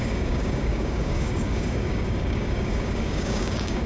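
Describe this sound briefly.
Steady low rumble of a 1000-foot Great Lakes freighter under way, its engines and machinery heard from on board.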